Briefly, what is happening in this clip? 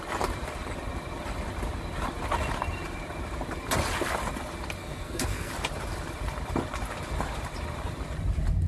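A car driving over a rough, potholed road, heard from inside: a steady low road-and-engine rumble with scattered knocks.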